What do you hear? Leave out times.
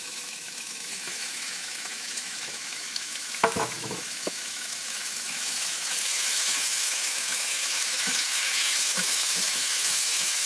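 Raw chicken pieces sizzling in a hot nonstick frying pan with fried ginger strips.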